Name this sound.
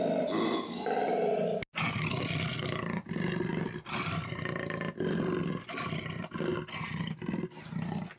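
animal calls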